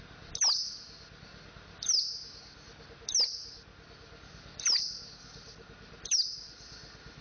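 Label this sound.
white-eye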